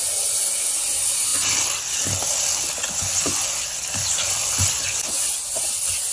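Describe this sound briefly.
Tap water pouring into a stainless steel pot of perilla seeds as they are rinsed and stirred with a wooden spoon, with a few soft knocks of the spoon against the pot.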